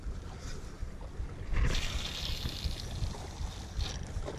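Wind buffeting the microphone over sea washing against the rocks, with a louder whoosh about two seconds in and a shorter one near the end.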